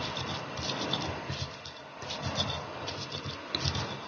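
Stone pestle (ulekan) grinding chopped red chilies in a stone mortar (cobek): faint, repeated gritty scraping strokes, several a second, as the sambal is worked into a coarse paste.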